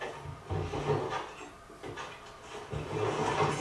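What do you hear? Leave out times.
Episode soundtrack played quietly through speakers: a wooden crate being handled and its latches undone.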